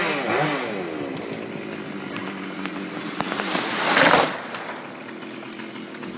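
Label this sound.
chainsaw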